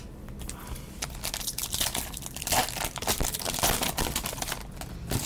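Foil wrapper of a football trading card pack being torn open and crinkled by hand. A dense run of crackling starts about a second in, is loudest in the middle, and dies away near the end.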